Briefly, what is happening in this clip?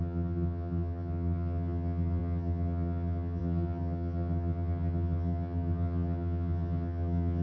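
Cabin noise of a Boeing 787-9 at takeoff power: a steady low rumble and rush of air, with a constant mid-pitched engine whine.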